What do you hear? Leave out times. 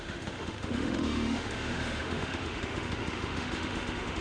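Two-stroke enduro dirt bike ridden slowly over rough ground, its engine running low and uneven.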